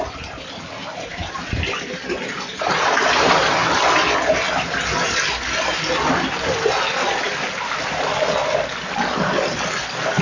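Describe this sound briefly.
Water splashing and churning as fish thrash in a landing net drawn through shallow water. Later it turns quieter, with scattered wet slaps and taps of netted fish flapping against each other and the mesh.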